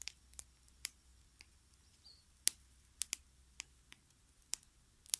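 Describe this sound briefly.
Small wood fire crackling.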